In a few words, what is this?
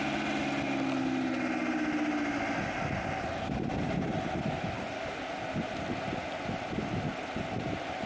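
car engine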